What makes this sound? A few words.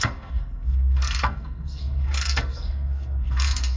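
ratchet wrench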